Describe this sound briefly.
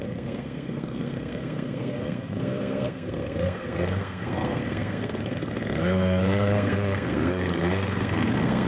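Vintage two-stroke off-road motorcycle engines being throttled up and down as the bikes labour slowly through deep mud.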